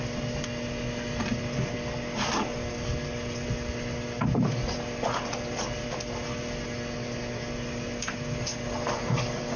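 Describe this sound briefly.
A steady electrical hum runs throughout.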